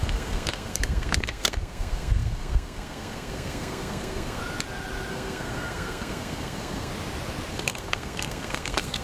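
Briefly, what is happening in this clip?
Steady wind noise on the microphone.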